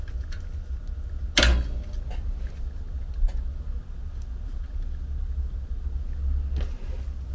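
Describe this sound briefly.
Air handler's blower running with a low, uneven rumble, its blower wheel loose on a failed hub so the unit vibrates hard.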